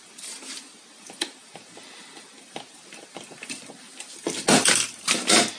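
Handling noise from an opened plastic hair dryer body and a soldering iron being moved over a rubber work mat: a few faint ticks, then two loud spells of clattering knocks about a second apart near the end.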